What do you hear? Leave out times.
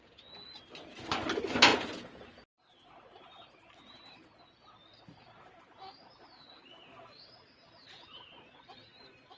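Birds chirping in the background, many small high chirps throughout.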